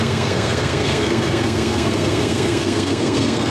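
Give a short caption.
BNSF GE diesel locomotives pulling a double-stack container train past: a steady, loud, low engine rumble mixed with the running noise of wheels and cars on the rails.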